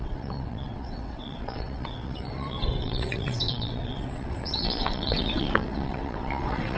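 Small birds chirping and trilling in short, scattered calls over quiet outdoor background noise, with a faint steady low hum that stops about four and a half seconds in.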